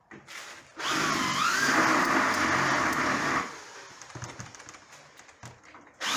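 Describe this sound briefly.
Clicks and knocks of uPVC window hardware as a sash handle is worked.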